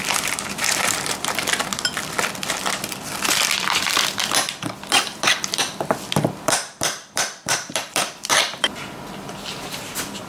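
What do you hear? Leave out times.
Kitchen cooking sounds.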